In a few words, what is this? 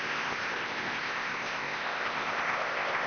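applause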